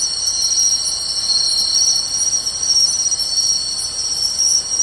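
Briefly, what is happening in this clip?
A dense chorus of night-singing crickets, including matsumushi (pine cricket) and suzumushi (bell cricket). Many overlapping high-pitched trills and chirps hold steady at several distinct pitches.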